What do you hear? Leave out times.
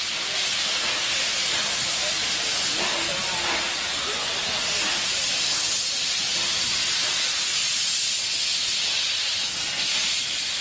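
Loaded passenger coaches rolling by on rails with scattered wheel clicks.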